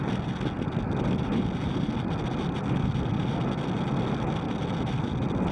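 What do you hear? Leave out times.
Steady wind noise on the microphone of a moving camera, mixed with road and traffic noise.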